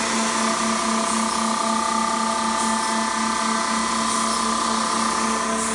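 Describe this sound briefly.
Timesaver Series 100 belt grinder running.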